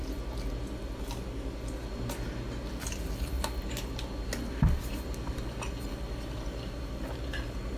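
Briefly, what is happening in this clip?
A person eating fried chicken close to the microphone: soft chewing and wet mouth sounds.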